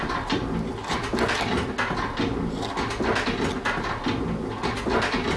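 Paperboard candy box being folded by hand: irregular crackles and clicks as creases bend and flaps are tucked in, over a steady low hum.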